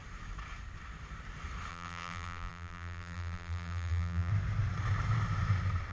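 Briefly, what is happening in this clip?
Wind buffeting an action camera's microphone at skiing speed, with the hiss and scrape of skis running over groomed snow.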